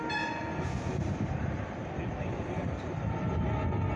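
Low rumble of a train out of sight, with a brief high horn-like tone about a third of a second in.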